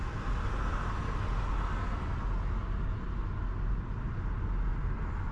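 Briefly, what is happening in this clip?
Car driving on a city road: a steady low rumble of engine and tyre noise, with no break.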